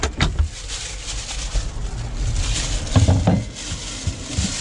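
Thin plastic produce bag holding tomatoes, rustling and crinkling as it is handled and opened, with a few soft knocks near the start and about three seconds in.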